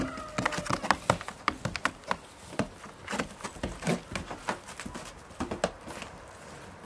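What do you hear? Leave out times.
Goat kids' hooves tapping, knocking and scrabbling irregularly on the felt-covered wooden roof of a small playhouse as they walk, jump and push each other.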